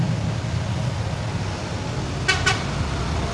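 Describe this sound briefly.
Steady low rumble of road traffic.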